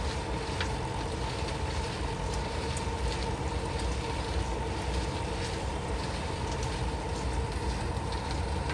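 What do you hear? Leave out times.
Bitumen drum mixer plant running: a steady mechanical rumble and rattle from its rotating drum and drive, with a steady hum and a few sharp clicks.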